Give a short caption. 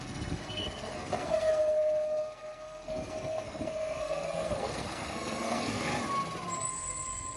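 Iveco side-loading recycling truck running while its hydraulic side arm grabs a wheelie bin and lifts it to tip into the hopper.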